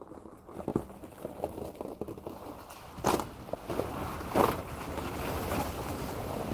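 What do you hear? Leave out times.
First-generation Honda Ridgeline pickup driving through a frozen, muddy puddle, its tyres crunching broken ice and sloshing through the slushy water.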